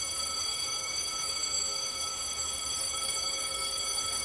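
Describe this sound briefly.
Railway level crossing bell ringing steadily as a train approaches.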